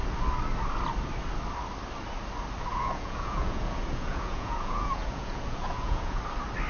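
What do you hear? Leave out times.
Northern lapwing calling.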